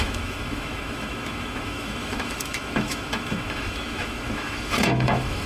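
A few faint clicks, then a sharp snap about four and a half seconds in as a glued-on chrome Harley-Davidson emblem is pried loose from a pickup's painted fender and breaks free of its adhesive.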